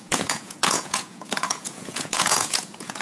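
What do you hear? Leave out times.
Plastic toy figures being handled and knocked about.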